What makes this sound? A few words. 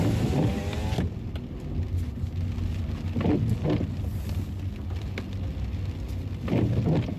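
car in rain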